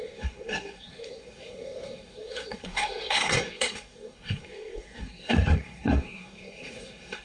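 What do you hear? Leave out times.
Small birds chirping on and off, broken by a few sharp knocks.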